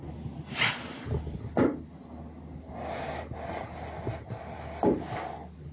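Inside a moving gondola cabin: a low steady hum with two sharp knocks, about three seconds apart, and a few brief rustling whooshes.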